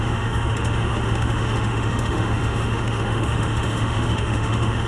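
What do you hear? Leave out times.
A large engine idling steadily.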